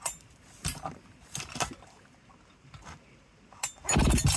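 Recoil starter rope of a Husqvarna 385XP chainsaw pulled hard about four seconds in, spinning the engine over with a short rasping whir and no firing, as the ignition is checked for spark. Faint clicks and rattles of the starter and handle come before it.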